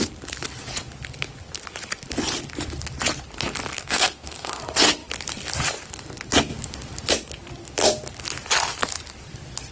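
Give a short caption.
Hands squishing and kneading glossy slime.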